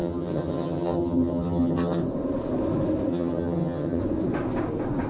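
Steel roller coaster train running on its track with a loud, steady rumble of wheels and wind rushing over an onboard camera microphone. A run of sharp clicks starts near the end.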